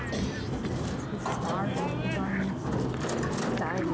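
Indistinct voices of spectators and players calling out across an outdoor sports field, with a few brief knocks over a low steady hum.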